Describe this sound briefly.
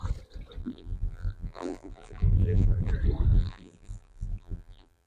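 Indistinct talk, broken up.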